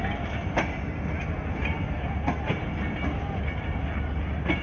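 Pakistan Railways passenger train rolling slowly past as it departs: a steady low rumble of the coaches, with a few sharp clacks from the wheels passing over rail joints.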